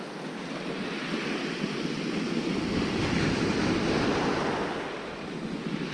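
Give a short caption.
Surf breaking and washing up a shingle beach.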